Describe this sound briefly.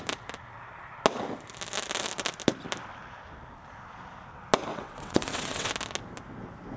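Brothers Pyrotechnics 'Badge of Honor' 500-gram multi-shot fireworks cake firing.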